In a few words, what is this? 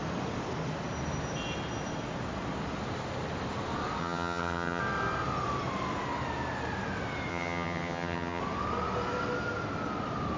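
siren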